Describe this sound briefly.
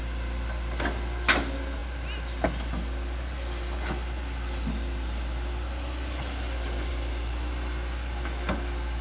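Hitachi Zaxis hydraulic excavator's diesel engine running steadily under load while it digs and dumps mud, with scattered metallic knocks and clanks from the bucket and steel tracks.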